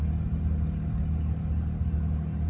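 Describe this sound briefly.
Air horn of the lead locomotive, Union Pacific GE C44ACM 5923, sounding the grade-crossing signal as the train approaches: two long blasts, one short.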